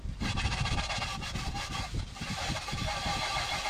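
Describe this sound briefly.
Rusty metal scale pan being scrubbed with a scouring pad in a basin of water: repeated wet scraping strokes.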